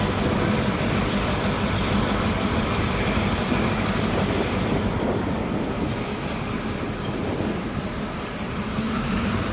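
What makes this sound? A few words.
diesel locomotive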